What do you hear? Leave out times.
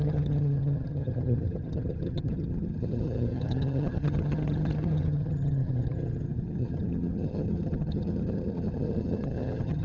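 IAME X30 Junior 125cc two-stroke single-cylinder kart engine at full race load, recorded onboard. Its note climbs as it accelerates out of corners and drops each time the driver lifts and brakes for the next turn, several times over.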